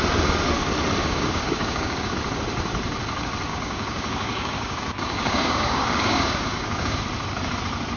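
Motorcycle running steadily under way: a low, steady engine hum with a haze of wind and road noise, swelling slightly about five to six seconds in.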